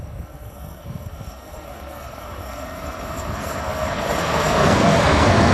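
CRRC Bison electric locomotive approaching and passing close by: its rolling noise builds steadily and is loudest near the end.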